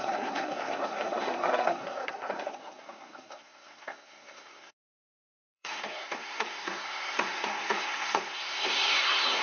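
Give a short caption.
Ruston Proctor steam traction engine hissing and chuffing as it drives forward under steam.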